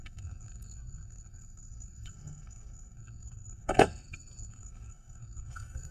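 Insects calling steadily outdoors in two high, thin tones over a low steady rumble, with one sharp click about four seconds in.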